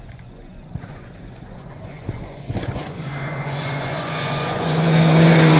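Rally car engine approaching at speed, growing steadily louder, with a steady engine note.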